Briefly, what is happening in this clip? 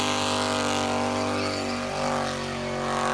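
Car engine held at high revs through a long burnout, its pitch rising and dipping a few times as the throttle is worked, with a hiss from the spinning, smoking tyres over it.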